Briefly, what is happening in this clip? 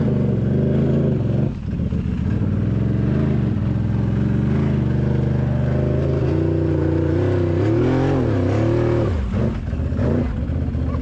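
ATV engine running close by, heard from the machine itself, revving up and down in bursts as it works through mud.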